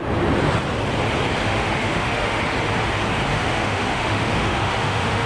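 Shinkansen bullet train rushing past a station platform at speed: a loud, steady rush of wind and wheel noise that cuts in and out abruptly.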